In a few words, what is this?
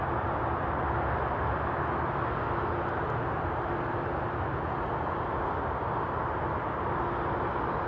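jet aircraft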